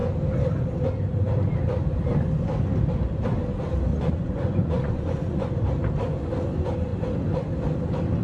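Miniature steam train running along its track, heard from an open passenger car behind the locomotive: a continuous rumble with frequent clicks from the wheels and a steady tone running through it.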